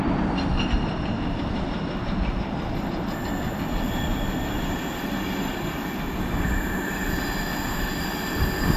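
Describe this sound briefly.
Freight train headed by two Class 90 electric locomotives approaching on the rails.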